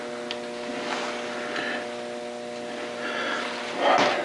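Steady hum of several fixed tones from the idling 1967 South Bend 13-inch lathe, not cutting, with a couple of light clicks as the feed dial is wound back. About four seconds in comes a brief louder rustle.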